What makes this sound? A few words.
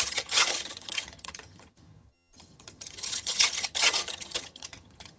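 card pack wrapper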